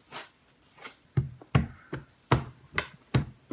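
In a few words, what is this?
tapping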